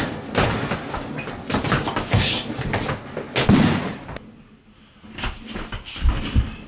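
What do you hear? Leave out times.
Two men grappling in a struggle.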